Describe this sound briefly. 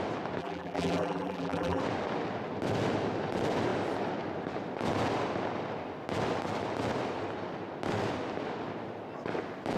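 Aerial fireworks display: shell bursts going off in quick succession, with no pause and the noise never dying down between the bangs.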